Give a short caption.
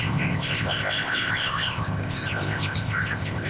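Chickens clucking and small birds chirping, a busy scatter of short calls.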